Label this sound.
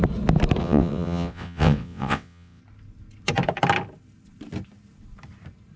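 boat gear handling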